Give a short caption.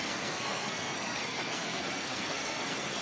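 A tall cascading waterfall, about 77 metres of tiered drops over rock ledges, rushing steadily without a break.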